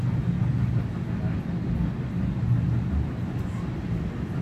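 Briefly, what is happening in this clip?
Heritage train running along the track, heard from inside a passenger carriage hauled by steam locomotive 3526: a steady low rumble.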